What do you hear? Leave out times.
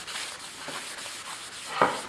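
A cloth dampened with alcohol being rubbed back and forth over a planed cherry board, a steady run of swishing strokes of rag on wood.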